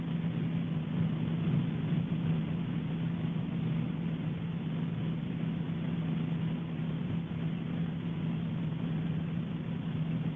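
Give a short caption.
Deep rumble of Popocatépetl volcano erupting.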